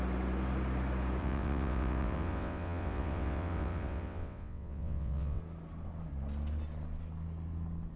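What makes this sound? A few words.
tractor engine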